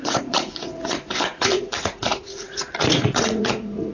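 A deck of divination cards being shuffled overhand by hand: a quick, irregular run of short card slaps and flicks.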